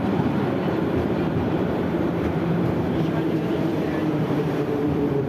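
Metro train pulling out of the station: a loud, steady rumble of wheels and running gear, with a low hum underneath.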